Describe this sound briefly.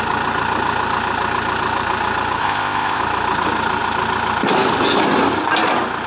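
Diesel engine of a 2011 Terex TLB840 backhoe loader running steadily while the machine works its loader and backhoe hydraulics, with a steady high whine over the engine.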